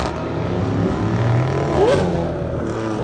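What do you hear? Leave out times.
Lamborghini supercars, among them a Huracán V10 and an Aventador V12, accelerating away one after another. Their engines rev up in repeated rising sweeps with brief dips between gears, and a few sharp cracks come from the exhausts.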